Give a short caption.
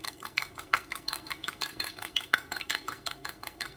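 Wire whisk beating three raw eggs in a white ceramic bowl.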